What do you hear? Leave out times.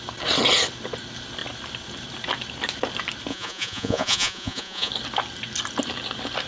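Close-miked mukbang eating sounds: wet chewing and mouth smacking over big mouthfuls of spaghetti, with many small clicks and a few louder slurps.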